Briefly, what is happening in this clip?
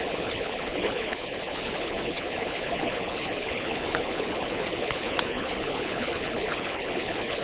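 Steady rushing of a forest stream.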